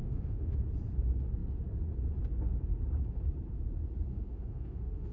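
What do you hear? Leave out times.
Steady low rumble of a vehicle driving on a dirt road, engine and tyre noise heard from inside the cab, with a few faint ticks.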